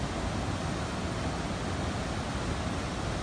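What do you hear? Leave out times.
Steady rushing of a tall waterfall.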